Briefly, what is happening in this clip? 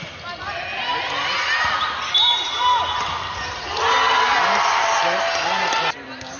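Indoor volleyball rally in a large gym: players and spectators call out and shout over one another, with sharp thuds of the ball being passed, set and hit.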